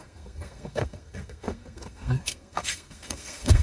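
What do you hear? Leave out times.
Hand-fitting noises of a chrome 12 V socket being worked into a plastic dashboard panel: scattered small clicks and scrapes of metal and plastic.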